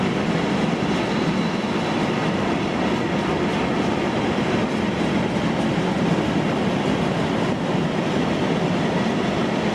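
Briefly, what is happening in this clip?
Long freight train of open box wagons and tank wagons rolling past, a steady loud rumble and rattle of wagons and wheels on the rails.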